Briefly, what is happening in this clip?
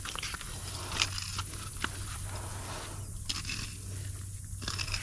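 Fillet knife cutting through a large blue catfish, with irregular crunching and scraping strokes as the blade separates the fillet from the body.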